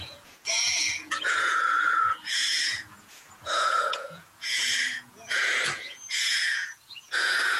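A woman breathing hard and fast, catching her breath after an all-out cardio interval, with about one audible breath every second.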